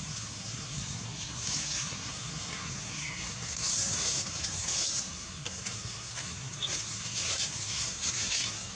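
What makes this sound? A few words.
ambient rumble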